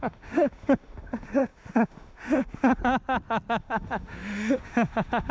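A person's voice in quick short syllables, the pitch bending up and down.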